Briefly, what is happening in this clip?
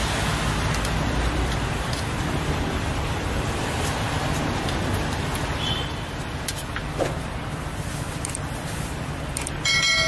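Steady low rumble of traffic-like background noise.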